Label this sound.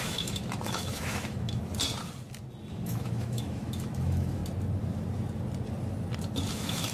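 sand crumbling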